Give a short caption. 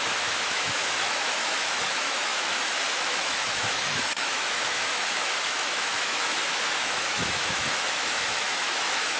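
Waterfall pouring steadily into a rock pool: a constant, even rush of falling water.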